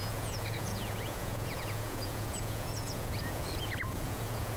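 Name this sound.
bird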